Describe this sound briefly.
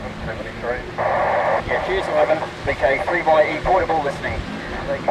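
Amateur FM satellite downlink (AO91) heard through a receiver's speaker: thin, band-limited voices of distant operators exchanging call signs and reports, too weak and distorted to follow. Several times the voices give way to patches of FM hiss, as signals fade or stations double up.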